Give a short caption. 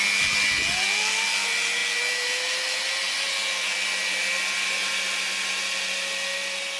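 Electric air blower running, a loud steady rush of air with a whine. It drives a PC cooling fan.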